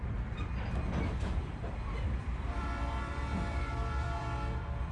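Locomotive horn sounding one long, steady blast from about halfway through, over the low rumble of the passenger cars running on the rails.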